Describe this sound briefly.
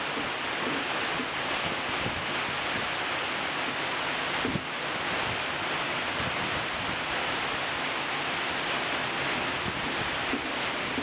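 Hailstorm: torrential rain and hail driven by strong wind, a steady dense roar.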